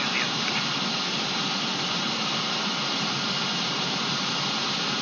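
Steady drone of a C-130's four turboprop engines and propellers, heard inside the cockpit during the final approach to landing.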